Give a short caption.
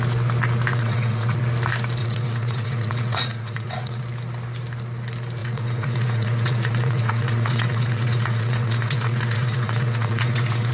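Battered pork pieces for guobaorou frying in hot oil in a pan: a steady sizzle full of fine crackles, over a constant low hum.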